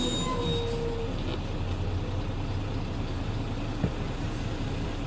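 Ikarus 280 bus's Rába D10 six-cylinder diesel running steadily at a low, even pitch, as at idle. There is a single sharp click about four seconds in.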